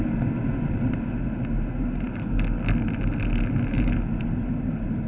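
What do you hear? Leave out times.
Vauxhall Astra VXR's turbocharged 2.0-litre four-cylinder engine, heard from inside the cabin with heavy road and tyre noise as the car is driven hard on a race track.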